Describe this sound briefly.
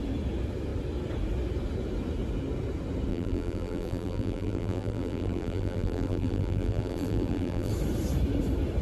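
Container freight train wagons rolling past: a steady rumble and clatter of steel wheels on the rails.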